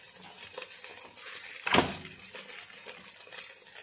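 One sharp clink against the cooking pot about two seconds in, over a faint sizzle of diced onion, garlic and whole spices frying in butter.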